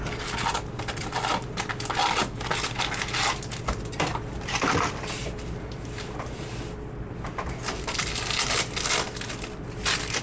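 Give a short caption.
Cardboard hobby box opened and its stack of foil baseball-card packs handled and ripped open: irregular crinkling, rustling and tapping.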